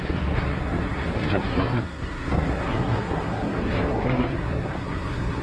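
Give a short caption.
Wind buffeting the microphone of a motorcycle riding at about 40 mph, with the engine running underneath.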